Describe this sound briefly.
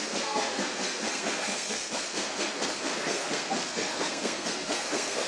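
A train running along the track, heard from an open car coupled to the locomotive.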